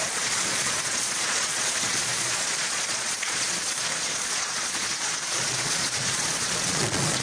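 Heavy rain pouring down, with rainwater running along a flooded street. A low rumble builds in the second half.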